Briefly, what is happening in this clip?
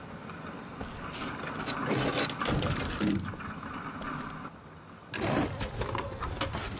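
A steady buzzing with several knocks and clatters.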